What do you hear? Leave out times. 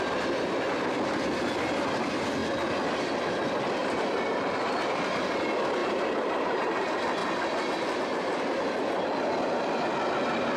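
Freight train's tank cars and flatcars rolling past at close range: wheels running on the rails, loud and steady.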